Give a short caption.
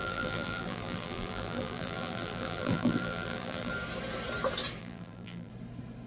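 Electric stand mixer running steadily, mixing a wet batter of butter, sugar and shredded zucchini.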